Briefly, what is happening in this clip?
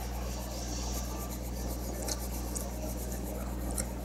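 Coloured pencil scratching on paper as a page of a colouring book is filled in with continuous small strokes, with a few faint clicks, over a steady low electrical hum.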